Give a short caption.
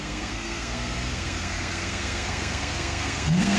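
A 2007 Pontiac G6 GT's 3.5-litre V6 is revved from idle.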